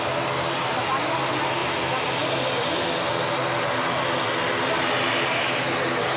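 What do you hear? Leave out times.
Engines of a twin-engine airliner droning steadily as the plane comes in to land and rolls along the runway, a constant multi-tone hum. Voices of a watching crowd chatter over it.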